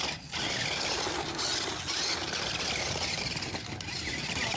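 The dual electric motors of a 1/16-scale 4WD toy RC off-road car whirring as its tyres grind over pebbles and gravel, swelling and easing as it drives, with a sharp knock near the end.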